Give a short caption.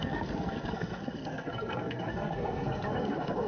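Scuba regulator exhaust bubbling underwater as divers breathe out: long stretches of gurgling, rushing bubbles broken by short pauses.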